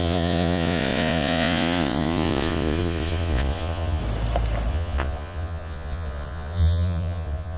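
A red classic car's engine running as it drives past, its pitch sliding as it goes by. Then a Fox-body Ford Mustang's engine as it pulls away, with a short blip of throttle near the end.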